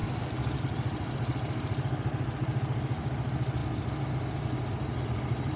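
Motorbike taxi ridden through city traffic, heard from the pillion seat: a steady low rumble of engine and road noise.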